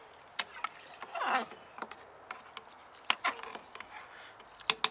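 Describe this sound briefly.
Metal spoon clinking, scraping and tapping against a stainless steel cooking pot while stirring.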